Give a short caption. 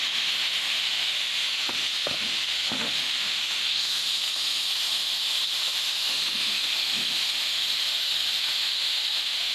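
Climbing perch (papuyu) frying in hot oil: a steady sizzle with small pops and spatters scattered throughout.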